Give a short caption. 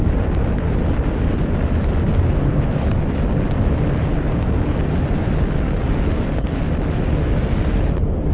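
Wind buffeting the microphone of a rider on a moving motorcycle, with the motorcycle's engine and road noise running steadily underneath.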